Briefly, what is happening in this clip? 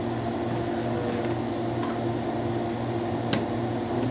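Steady mechanical hum with a low drone and faint hiss, like a room fan or ventilation unit running.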